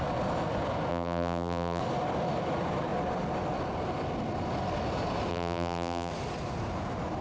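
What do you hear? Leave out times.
Jet engines of a Boeing 737-800, CFM56 turbofans, running steadily as the airliner taxis past, with a thin high whine over a steady rush.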